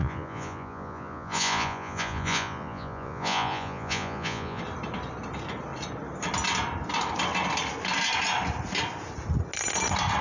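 Metal satellite dish and its LNB arm being handled: scattered sharp clinks and knocks, coming thicker in clusters in the second half.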